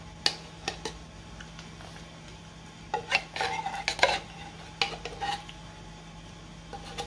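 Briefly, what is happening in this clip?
A metal spoon scraping and clinking against the inside of a tin can, in several short runs of clicks with pauses between them.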